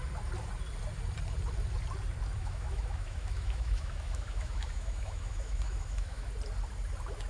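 Shallow stream running over a stony bed: a soft, even babble of water with small splashy ticks, over a steady low rumble.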